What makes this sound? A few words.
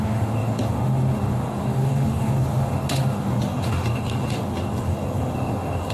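die-cast model car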